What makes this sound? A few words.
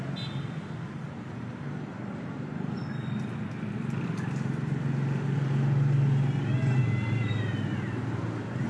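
cat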